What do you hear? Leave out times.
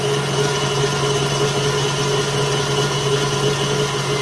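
A few sharp clicks and taps.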